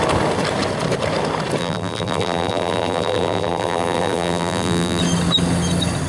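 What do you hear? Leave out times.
00 gauge model train running on garden track.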